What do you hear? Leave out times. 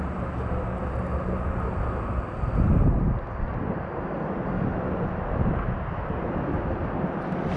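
Steady low drone of distant engines.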